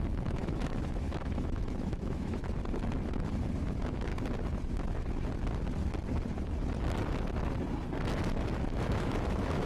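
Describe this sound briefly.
Loud, steady wind buffeting the microphone held out of a moving passenger train's window, over the low rumble of the train running along the track.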